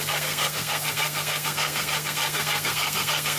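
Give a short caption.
Flat-coated retriever bitch panting quickly and evenly beside her nursing puppies.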